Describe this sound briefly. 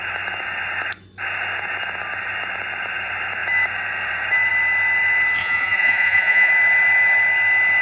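Xiegu X6100 HF transceiver's speaker putting out receiver hiss with steady whistling tones that come and go as it is tuned to different bands, broken by three brief dropouts. The whistles are birdies: spurious signals the radio produces itself.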